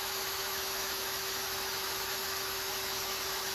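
Ridgid cordless drill running at a constant speed with a steady whine, spinning a brushless RC helicopter motor in its chuck so that the motor acts as a generator for a phase-by-phase AC voltage check.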